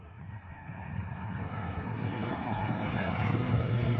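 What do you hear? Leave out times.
Delta twin-engine jet airliner climbing out and flying overhead.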